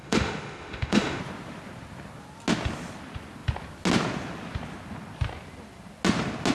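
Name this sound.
fireworks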